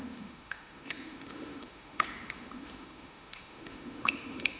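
Near-quiet room with a faint low hum, broken by a dozen or so small, faint clicks and ticks at irregular intervals.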